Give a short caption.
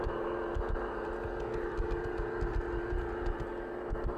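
An LGB G-scale garden train running on its track, heard from a camera riding on the train: a steady whirring hum with rolling rattle. Occasional short low thumps come through.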